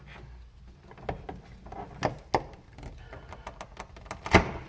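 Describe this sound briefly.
Wire strippers and an extension cord being worked on a workbench: scattered clicks, knocks and handling rustle.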